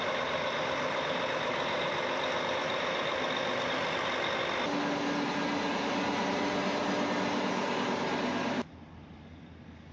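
A vehicle engine running steadily and loudly, its tone shifting about halfway through. It cuts off abruptly near the end, leaving a much quieter low hum.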